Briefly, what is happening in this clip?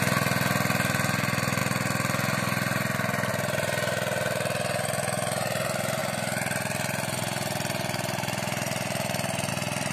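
Honda GX four-stroke petrol engine of a Meccanica Benassi BL-105 walk-behind tiller running steadily under load as it pulls a ridging plough through the soil. Its note dips and recovers a couple of times.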